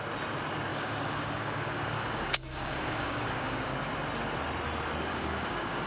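A single air-rifle shot, one sharp crack about two seconds in, fired as a follow-up shot at an iguana in a tree. A steady low rumble runs underneath.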